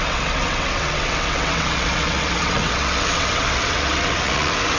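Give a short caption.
Sonalika DI 750 tractor's diesel engine running under load, pulling a trolley heaped full of soil.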